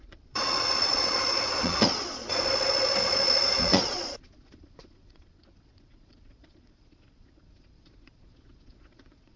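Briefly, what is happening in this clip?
Bench mill-drill spindle switched on.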